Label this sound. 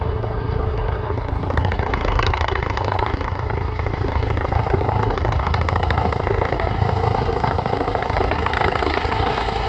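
helicopter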